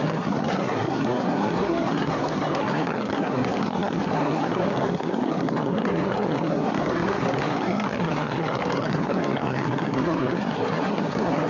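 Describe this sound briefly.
Engine of a Pitts S-2A radio-control model biplane running steadily in flight, heard from inside its cockpit with air rushing past the microphone. It is really loud throughout.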